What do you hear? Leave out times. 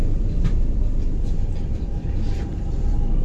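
Interior of an MTR South Island Line S-Train pulling out and picking up speed: a steady low rumble of the running train.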